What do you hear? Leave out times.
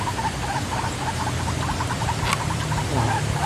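White-breasted waterhen calling.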